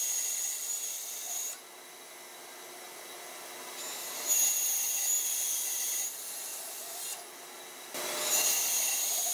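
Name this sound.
bandsaw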